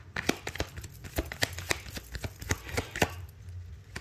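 Tarot deck being shuffled by hand: an irregular run of sharp card clicks and taps, several a second.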